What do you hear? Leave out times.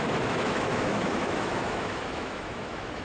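Atlantic surf breaking against rocks and washing back over them. It rises and falls with each breaker.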